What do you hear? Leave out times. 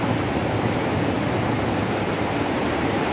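Steady rushing of fast-flowing water, an even noise with no breaks, from tidal river water pouring through a sluice whose gate has failed to close.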